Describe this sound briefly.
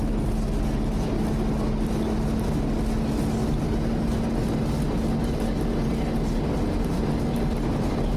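Volvo B7TL bus's engine cooling fan whining steadily over engine and road rumble, heard from inside the bus.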